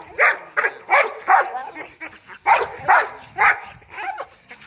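A Boerboel and a Rottweiler barking in a rapid series of loud, short barks as they lunge on the leash at a decoy's bite sleeve: guard-dog protection barking, with a short pause about two seconds in.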